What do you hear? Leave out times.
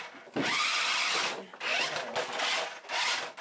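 Electric RC trucks revving in a series of short throttle bursts, a buzzing motor whine mixed with tires spinning and scrubbing on a tiled floor, about six surges in a row.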